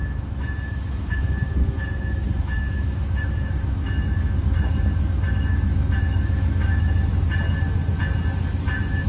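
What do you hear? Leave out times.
Amtrak GE P42DC Genesis diesel locomotive arriving slowly and passing close by.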